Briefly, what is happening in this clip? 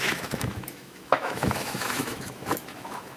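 Nile monitor lizard's claws clicking and scraping on a computer keyboard and desk as it crawls: scattered light clicks and short scratchy rustles.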